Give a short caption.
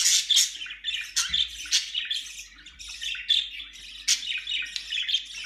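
Budgerigars chattering and chirping, with many short, sharp calls overlapping without a break.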